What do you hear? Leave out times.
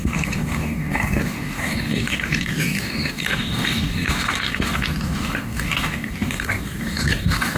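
German Shepherd chewing and biting its raw chicken and beef food.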